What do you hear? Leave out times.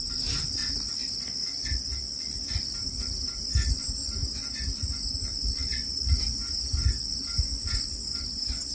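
Steady high-pitched chorus of insects in the grass.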